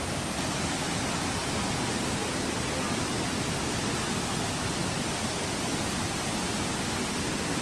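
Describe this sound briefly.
Large waterfall at full flow: a steady, loud rush of water crashing into its plunge pool.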